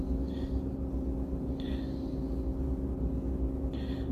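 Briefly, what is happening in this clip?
A steady low droning hum.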